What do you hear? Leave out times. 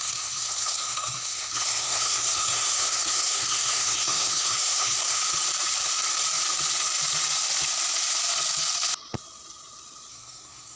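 Onions and tomato sizzling loudly in oil in a non-stick pot.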